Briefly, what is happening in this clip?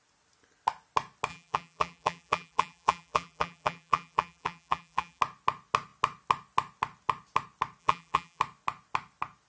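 Maul tapping a steel beveler stamp on carved leather during clean-up beveling.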